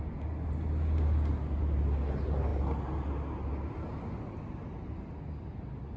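Vehicle traffic noise: a low rumble with a steady hiss, swelling over the first few seconds and easing after about four seconds.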